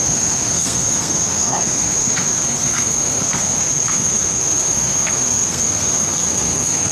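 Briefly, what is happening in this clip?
Insects droning steadily on one high pitch.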